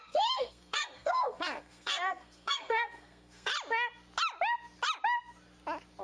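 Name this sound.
dog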